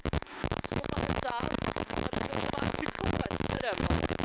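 Harsh crackling, distorted noise with many brief dropouts: the onboard sound of a rally car driven at speed, recorded through a faulty in-car audio track that has broken the engine and road noise into static.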